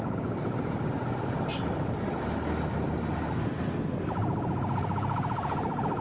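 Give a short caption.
Steady traffic noise from a slow-moving convoy, with an escort siren warbling rapidly.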